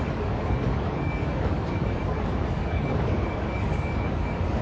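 Steady low rumbling ambient noise of a large airport terminal hall, with a faint high steady tone running through it.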